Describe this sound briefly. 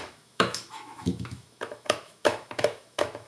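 Plastic housing of a Senseo coffee maker being pried apart with a screwdriver: a string of about a dozen irregular sharp plastic clicks, snaps and knocks as its clips are worked loose.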